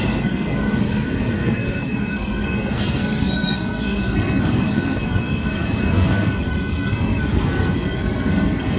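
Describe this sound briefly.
Union Pacific double-stack intermodal container cars rolling past a grade crossing: a steady loud rumble and rattle of wheels on rail, with a thin steady high-pitched whine above it.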